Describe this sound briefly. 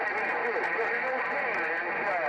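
Voices of other stations coming in over a President HR2510 ten-metre transceiver's speaker, thin and narrow-sounding, with steady static hiss and scattered crackles.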